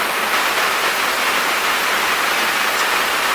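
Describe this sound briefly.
Steady rain falling on a car, heard from inside the car: an even hiss with no single drop hits standing out.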